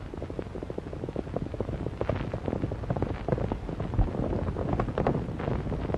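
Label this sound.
horse hooves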